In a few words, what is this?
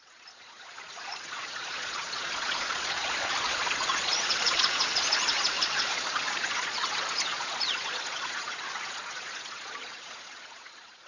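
water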